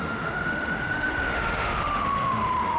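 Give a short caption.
Emergency vehicle siren wailing.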